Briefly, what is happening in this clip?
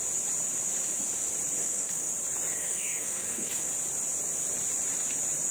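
Steady, high-pitched drone of insects, with faint scattered clicks and a few short chirps.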